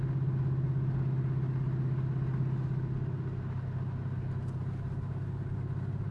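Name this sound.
car engine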